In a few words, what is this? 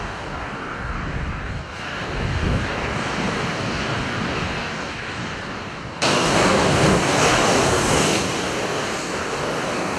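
surf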